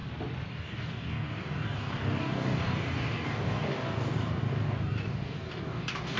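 Low, steady rumble of a motor vehicle engine that swells to its loudest midway and then eases off. A few short, sharp clicks come near the end.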